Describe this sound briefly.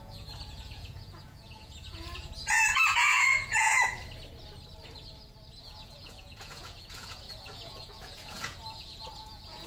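Red junglefowl roosters crowing.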